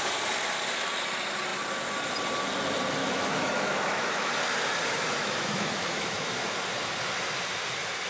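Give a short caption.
Class 156 Sprinter diesel multiple unit pulling out past the listener.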